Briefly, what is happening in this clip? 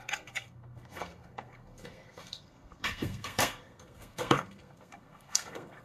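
Hands handling PC parts and power-supply cables inside a computer case: scattered clicks, knocks and light rattles.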